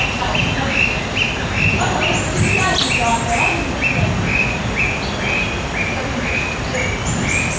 紅瓦厝山居民宿, Puli Township - Frogs chirping
Frogs chirping, Bird sounds, Ecological pool
Zoom H2n MS+ XY
Puli Township, Nantou County, Taiwan, 27 April 2016, 17:18